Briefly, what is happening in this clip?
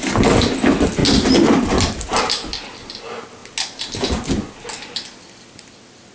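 Dog scrambling and pouncing on carpet while chasing a laser dot: bursts of scrabbling paws and thumps in four spurts, with quieter gaps between.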